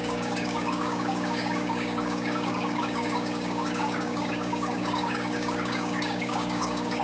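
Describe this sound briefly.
Aquarium water trickling and bubbling steadily, a fine crackle of small drips and splashes, over a steady low hum.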